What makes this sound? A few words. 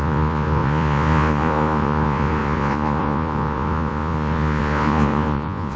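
traffic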